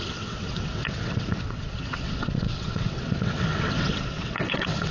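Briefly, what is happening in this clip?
Baitcasting reel being wound in on a tai-rubber rig, with scattered clicks and knocks and a faint steady whine.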